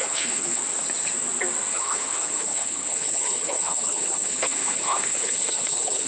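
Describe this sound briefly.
Insects calling in one steady, high-pitched chorus, with faint scattered ticks beneath it.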